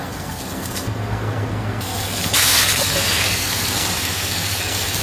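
Crab and lobster pieces sizzling in bubbling butter sauce in a skillet, played backward. The hiss grows much louder about two and a half seconds in.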